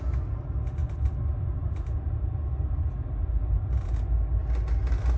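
Inside a moving passenger train carriage: a steady low rumble from the running train, with light creaks and clicks from the carriage at several moments.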